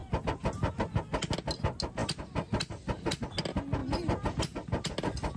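Pair of hand-worked pot bellows at a village blacksmith's forge being pumped with two sticks, giving a fast, even chugging of air puffs, several strokes a second.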